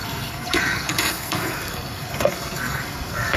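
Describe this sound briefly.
A few light clicks and taps of cooking utensils at a flat dosa griddle, scattered over a low steady hum.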